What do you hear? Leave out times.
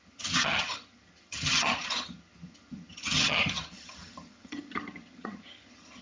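Kitchen knife cutting through a bunch of lined-up celery ribs on a cutting board.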